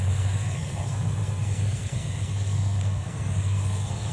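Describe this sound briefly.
Kubota DC70 Plus combine harvester's diesel engine and threshing gear running under load while it cuts rice, a low drone that pulses evenly.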